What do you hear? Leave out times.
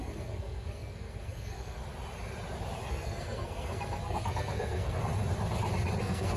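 Freight train led by Canadian Pacific diesel locomotives.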